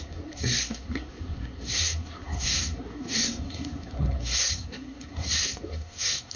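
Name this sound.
swishing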